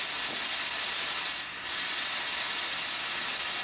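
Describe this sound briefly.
A steady hiss, like air or steam escaping.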